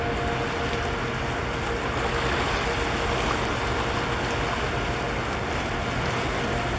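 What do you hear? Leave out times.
Wind on the microphone and water along the shore, with a steady engine hum from a passing container ship and its harbour tug.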